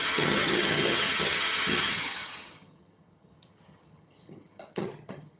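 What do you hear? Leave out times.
Electric hand mixer whipping cream in a bowl, running steadily.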